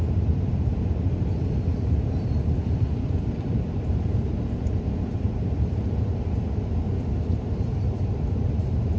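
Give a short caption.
Steady low rumble of a car driving on a snowy road, its engine and tyres heard from inside the cabin.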